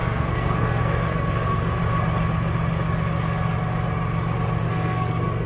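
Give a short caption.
Diesel-hauled freight train running past at speed, with a steady heavy rumble of locomotives and loaded coal hoppers on the rails.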